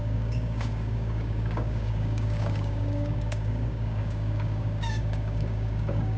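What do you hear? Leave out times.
Hitachi compact excavator's diesel engine running steadily as the machine swings its boom and works the bucket in wet mud, with scattered short squeaks and clicks over the engine hum.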